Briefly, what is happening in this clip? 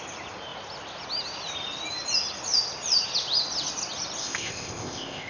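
Small songbirds chirping, trilling and whistling continuously, with many overlapping calls.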